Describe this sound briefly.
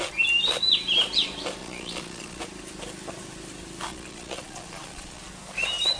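Close-up biting, crunching and chewing of food, including crisp raw greens such as watercress, in many short crunches.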